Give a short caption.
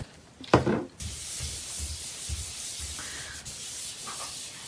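A tissue wetted with acetone scrubbed fast back and forth over a laptop lid, wiping off leftover sticker glue.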